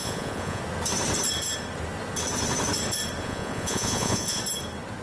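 Jackhammer on a positioning arm chipping concrete from an overhead ceiling, run in four short bursts about a second and a half apart, each with a high ringing tone. The sound fades near the end.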